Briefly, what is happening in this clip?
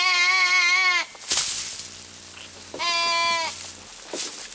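A sheep bleating in distress while a wolf holds it in its jaws: three bleats.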